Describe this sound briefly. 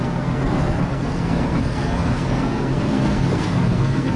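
Powerboat engines running steadily at speed through the inlet, a low even drone, with water rushing and wind buffeting the microphone.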